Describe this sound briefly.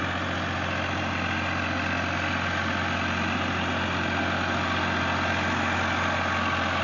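Massey Ferguson 7250 DI tractor's three-cylinder diesel engine running steadily under load while it drives a rotavator.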